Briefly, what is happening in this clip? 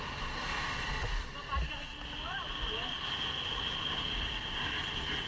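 Fire hose spraying water into a burning corrugated-iron house.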